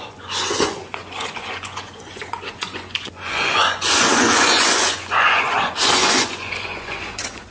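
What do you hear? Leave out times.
A person slurping instant noodles from a bowl in big mouthfuls.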